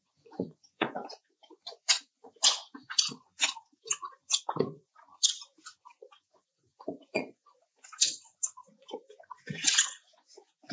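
Close-miked chewing and biting of fried chicken: irregular short wet smacks and crunches in quick succession, with a louder, longer noise near the end.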